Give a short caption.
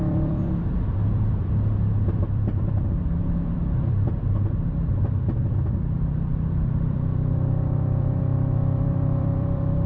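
Cabin sound of a Subaru WRX STI's turbocharged flat-four with an Invidia aftermarket exhaust, droning steadily while cruising at autobahn speed over tyre and road noise. The engine note shifts in pitch a few times.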